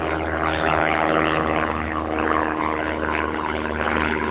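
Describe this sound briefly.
Piston engines and propellers of a Piper L-4 Grasshopper and a Cessna Bird Dog on a display pass.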